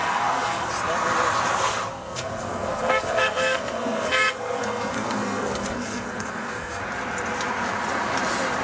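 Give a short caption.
Road traffic passing, with vehicle horns honking, amid people's voices.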